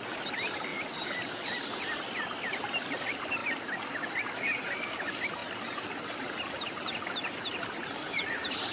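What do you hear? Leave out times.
Steady rush of a waterfall, with several wild birds chirping and trilling over it, some in quick rattling trills.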